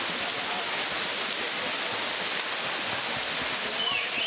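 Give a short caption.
Swimmers splashing through a freestyle race in an indoor pool hall under a steady wash of spectator cheering.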